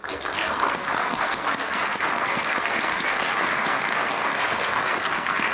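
Concert audience applauding, a dense steady clapping that starts about a quarter second in and cuts off suddenly near the end.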